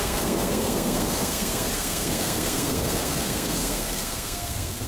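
Heavy rain in a thunderstorm over a deep, continuous rumble; the whole storm sound slowly fades toward the end.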